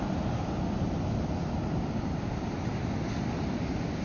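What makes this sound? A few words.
ocean waves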